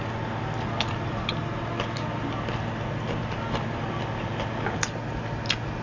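Eating by hand: scattered small clicks and smacks as fingers pick at and tear fried duck and the mouth chews, over a steady low hum.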